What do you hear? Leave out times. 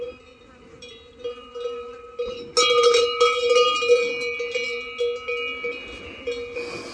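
A cowbell on a cow's collar clanking irregularly as the cow moves its head, its tone ringing on between strikes.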